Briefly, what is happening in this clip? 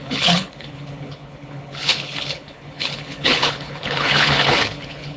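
Clear plastic bags and food wrappers crinkling in several short bursts as packaged snacks are handled, over a low steady hum.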